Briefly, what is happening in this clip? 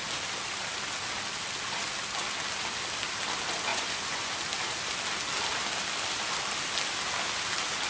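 Steady rain falling on garden foliage: an even hiss with many separate drops ticking through it.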